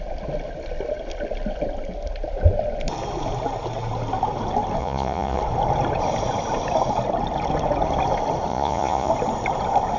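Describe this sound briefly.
Muffled underwater water noise recorded by a GoPro inside its waterproof housing during a reef dive.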